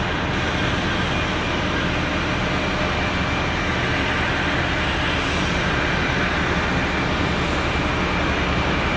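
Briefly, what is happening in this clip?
Jet aircraft engine noise on an airport apron.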